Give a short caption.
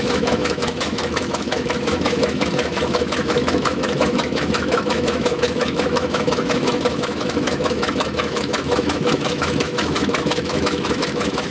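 1963 Frigidaire Custom Imperial washer agitating a load of laundry: the motor and Multi-Matic belt-drive transmission run steadily, with a fast, even churning rhythm as the Deep Action agitator swishes and splashes the water.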